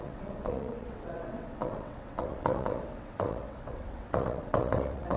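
Handwriting on an interactive touchscreen board: light, irregular taps and clicks as each letter is written on the glass.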